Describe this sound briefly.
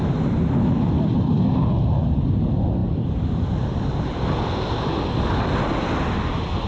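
Small waves breaking and washing up the sand, with wind buffeting the microphone in a steady low rumble.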